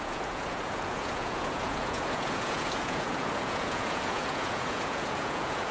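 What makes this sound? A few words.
rain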